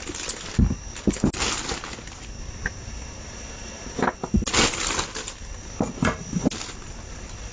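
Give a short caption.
Clear plastic packaging bags crinkling in several bursts as plastic anime figure pieces and a display stand are unwrapped and handled, with several sharp knocks as parts are set down.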